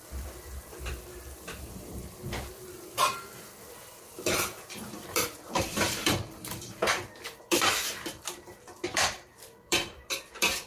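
Metal spatula scraping and knocking against the side of a stainless steel pot while stirring chicken pieces. The strokes are irregular and get louder after about four seconds.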